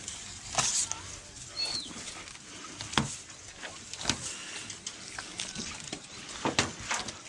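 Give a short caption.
Filleting knife cutting through a fish's rib bones and scraping on a stainless-steel table.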